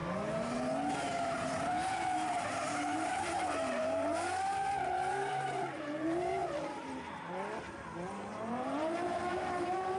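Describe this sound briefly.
Nissan 200SX drift car's engine revving up and down repeatedly through a drift, with its tyres skidding and squealing.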